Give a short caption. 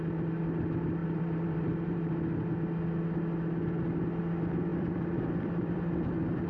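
Vehicle engine and tyre noise heard from inside the cab while cruising on a highway: a loud, steady drone that holds one pitch, with no change in speed.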